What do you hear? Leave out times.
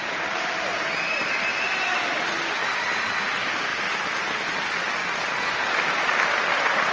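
Crowd applauding.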